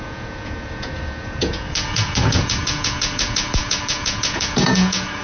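Gas hob burner's spark igniter clicking rapidly and evenly, about seven clicks a second for about three seconds, then stopping.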